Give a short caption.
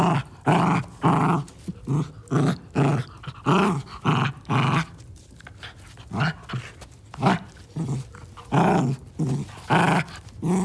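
Finnish Lapphund puppy play-growling as it tussles with a hand, in runs of short growls separated by brief pauses.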